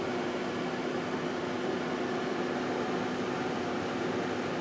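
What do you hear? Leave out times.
1978 GE Dual Wave microwave oven running with a steady hum.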